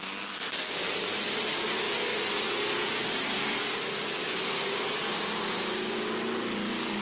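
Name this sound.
motorcycle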